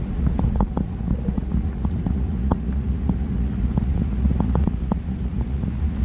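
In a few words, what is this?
wind noise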